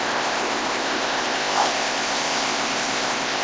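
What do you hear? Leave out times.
Steady rush of a waterfall and its stream, an even unbroken roar of falling water.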